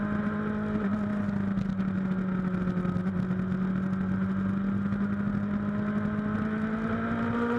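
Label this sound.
motorcycle engine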